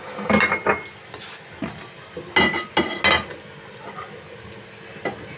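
Dishes and utensils being handled on a countertop: a few separate clinks and knocks, the two loudest close together in the middle, with a faint ringing after them.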